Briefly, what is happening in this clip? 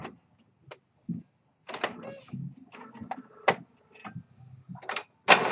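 Epson WorkForce inkjet printer going through its power-up ink-charging cycle: the print-head carriage shuttles back and forth.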